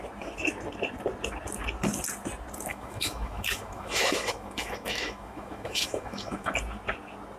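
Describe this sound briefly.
Close-miked eating.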